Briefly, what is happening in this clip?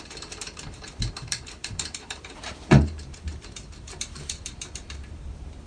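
Small Allen-head bolts with washers being threaded by hand into an exercise bike's front stabiliser: a run of light, irregular metallic clicks and ticks.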